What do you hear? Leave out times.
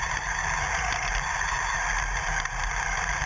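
Onboard sound of a radio-controlled car driving over grass: its motor and drivetrain running hard with a continuous rumble and rattle from the rough ground.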